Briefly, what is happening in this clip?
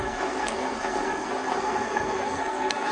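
Electric winch motor running steadily under load, a constant mechanical whine over a hum, as it hauls material up.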